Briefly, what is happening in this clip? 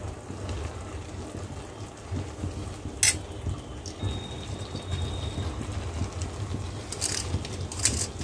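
Steel slotted spoon spreading cooked rice in a stainless steel pot: a soft scrape and rustle of rice, with a few sharp clinks of metal on metal. A low steady hum runs underneath.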